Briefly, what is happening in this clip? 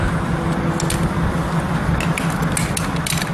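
A few short, sharp metal clicks and clinks from the scoop stretcher's fittings being handled, over a steady low hum.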